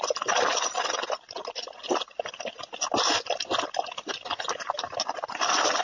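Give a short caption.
Thick fruit jam simmering in a steel pan, popping and spluttering irregularly as bubbles burst, with a wooden spoon stirring and scraping through it.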